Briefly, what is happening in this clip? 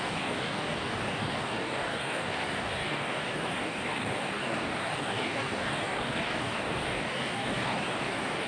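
Waterfall, a steady rush of falling water with no gaps.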